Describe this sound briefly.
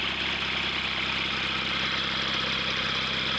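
HKS 700E flat-twin four-stroke aircraft engine on a test stand, idling steadily at about 2,000 rpm while turning a 68-inch three-blade adjustable propeller.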